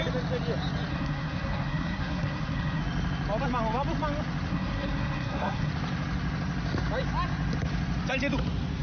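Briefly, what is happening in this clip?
Outdoor football-pitch ambience: players' distant shouts and calls, with a few sharp thuds of a football being kicked on artificial turf.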